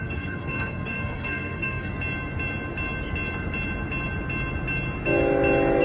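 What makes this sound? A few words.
crossing bell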